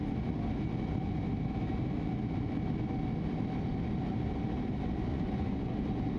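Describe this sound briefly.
Boeing 767 turbofan engines at takeoff thrust, heard from inside the cabin by the wing: a loud, steady engine noise with faint whining tones on top, unchanged through the takeoff roll, liftoff and initial climb.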